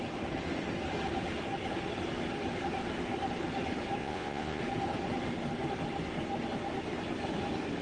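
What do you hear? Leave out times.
Freight train of high-sided bogie hopper wagons rolling steadily past close by: a continuous rumble and rattle of wheels on rail, with a steady whine running through it.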